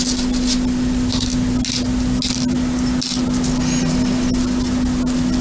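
Small clear plastic LEDs with wire legs clicking against each other as they are picked up and counted out by hand: about half a dozen light, irregular clicks, over a steady low hum.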